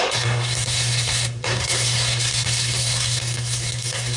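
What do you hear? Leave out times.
Stick-welding (shielded metal arc) electrode striking an arc on steel plate.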